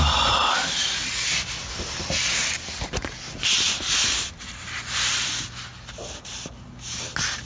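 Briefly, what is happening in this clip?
A cloth rag rustling and rubbing close to the microphone in several irregular bursts of noise, with handling bumps in between.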